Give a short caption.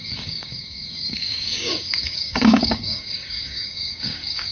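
Insects trilling steadily in two high-pitched, pulsing bands, with a few short knocks and rustles of handling.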